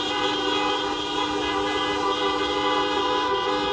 Tun. Rogier, Bruxelles, Belgique - European demonstration of Taxi drivers against Uber